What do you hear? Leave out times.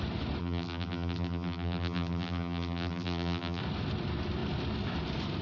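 Hail and rain pelting a car's roof and windscreen, heard from inside the cabin as a dense, steady din with a few sharper ticks of single stones.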